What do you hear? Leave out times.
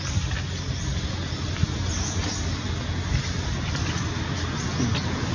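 Outdoor ambience: a steady low rumble with a thin, steady high whine and scattered faint, short high chirps and clicks.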